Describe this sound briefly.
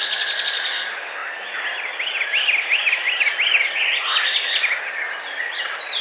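Songbird singing.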